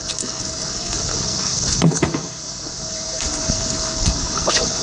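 Kayak on moving river water: a steady rush with scattered knocks and clicks, the loudest a single knock about two seconds in and a cluster near the end.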